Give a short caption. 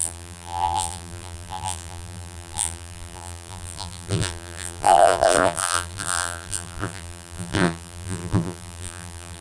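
Foam-bead slime being scooped out of a plastic jar with a plastic spoon into a plastic tub: faint, irregular crackles, squelches and small clicks, the beads crunching and the slime pulling away.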